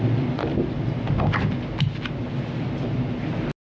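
Papers rustling and being handled at a podium microphone, with a few sharp clicks, the loudest about halfway through. The sound cuts off suddenly near the end.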